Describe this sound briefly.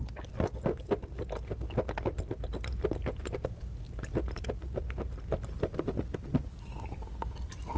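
Close-miked eating of white Turkestan clay chunks coated in wet clay paste: dense crackling crunches from biting and chewing the clay, mixed with wet, sticky mouth sounds from the paste.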